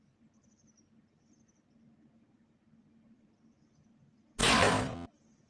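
A single loud, sharp bow shot, the string released and the arrow launched, about three-quarters of the way in and lasting under a second. A faint outdoor background comes before it.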